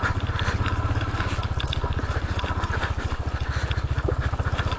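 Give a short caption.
Royal Enfield Hunter 350's single-cylinder engine running at low revs with a steady thump, heard from the rider's seat, with scattered knocks and rattles as the bike rolls slowly over a rough cobbled stone track.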